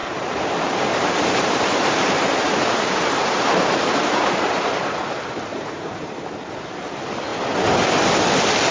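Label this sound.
waves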